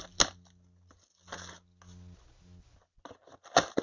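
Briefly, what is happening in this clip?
Plastic wrapper crinkling and cardboard card boxes being handled, in irregular crackly bursts with a few sharp clicks, over a steady low hum.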